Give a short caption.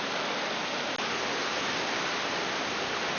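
Water rushing over a low river weir and churning below it, a steady rush of falling water. Its level steps up and down a few times.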